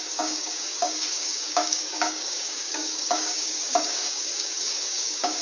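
Cashews and raisins frying in ghee in a nonstick pan with a steady sizzle. A wooden spatula stirs them, knocking and scraping against the pan about every half second.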